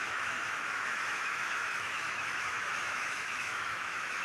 Park Sismigiu, Bucharest - Crows in the park at the end of the afternoon
Hundreds of crows screaming in the park Sismigiu at the end of the afternoon.
Some background noise from the city, sirens sometimes and some people walking around sometimes in the park.
București, Romania, 20 July 2018, 19:00